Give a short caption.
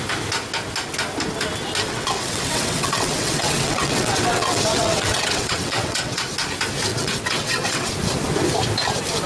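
Steel ladle scraping and clanking rapidly against a wok as egg and rice are stir-fried over a high gas flame, with steady sizzling underneath.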